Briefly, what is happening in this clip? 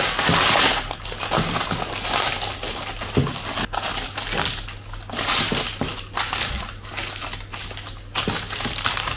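Brown baking paper crinkling and crumpling as it is handled and pressed by hand into a glass baking dish, in many short irregular crackles.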